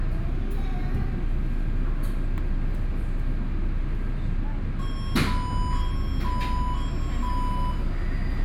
Sanchong District, New Taipei City - Luzhou Line (Taipei Metro)
from Minquan West Road Station to Sanmin Senior High School Station, Binaural recordings, Sony PCM D50 + Soundman OKM II